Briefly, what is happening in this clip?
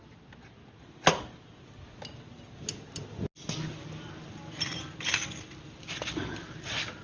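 Irregular metallic clinks and taps of hand tools and engine parts being handled while the cylinder block and head of a Yamaha Vega ZR engine are fitted back on.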